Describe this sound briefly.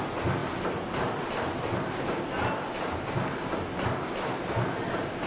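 Large antique stationary gas engines running: a loud, steady, dense mechanical clatter of valve gear and firing beats, with a faint high chirp repeating at regular intervals.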